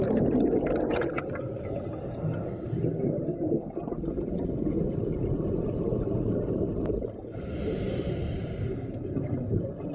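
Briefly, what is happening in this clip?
Scuba diver breathing through a regulator, heard underwater through a camera's waterproof housing.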